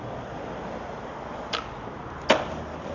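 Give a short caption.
Skateboard wheels rolling on concrete, with sharp clacks of the board's deck and tail hitting the ground.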